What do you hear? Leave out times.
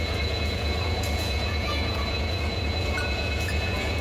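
Diesel locomotive engine running steadily close by: a deep, even drone with a thin high whine over it.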